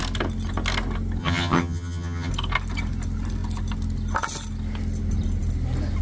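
Metal swing chain rattling and clinking as it is moved, the links chinking in scattered bursts, the loudest cluster a little past the middle, over a steady low hum.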